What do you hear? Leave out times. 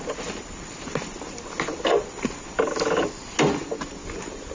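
Insects droning in a steady high tone, with scattered light clicks and knocks.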